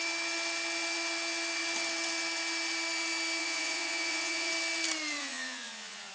Sound effects > Objects / House appliances
mixer-speed-4
A kitchen mixer running at the speed 4. Recorded with Zoom H6 and SGH-6 Shotgun mic capsule.
mixer, motor, speed